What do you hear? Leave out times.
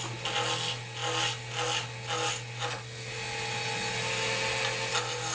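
Wood lathe running with a steady motor hum while a spindle roughing gouge cuts the spinning wooden spindle blank to round.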